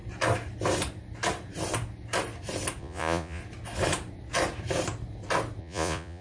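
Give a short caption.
Plastic nozzle of a grout-filled hair-dye applicator bottle rubbing back and forth along ceramic tile joints, pressing grout into the gaps.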